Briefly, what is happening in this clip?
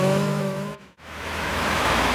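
Spyker C8 Aileron's V8 accelerating hard, its pitch climbing and dropping again through two or three upshifts.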